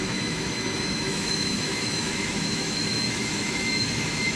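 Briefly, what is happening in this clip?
Chanzen slitting rewinding machine running steadily.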